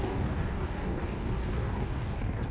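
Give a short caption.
Onboard sound of a racing go-kart's engine, its pitch climbing along the straights and falling away as the kart slows for corners, over a heavy low rumble.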